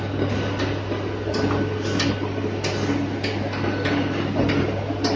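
Wheels of a moving electric local train clicking over rail joints and points at uneven intervals, several a second, heard from inside the coach over a steady low hum.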